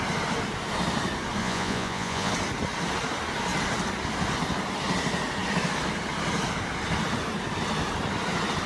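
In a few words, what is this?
freight train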